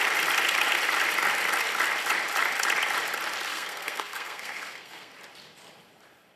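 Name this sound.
applause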